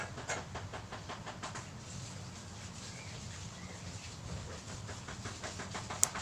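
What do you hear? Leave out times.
Highlighter marker tip rubbing back and forth on paper while colouring in: runs of quick scratchy strokes.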